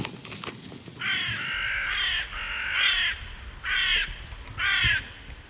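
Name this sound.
crow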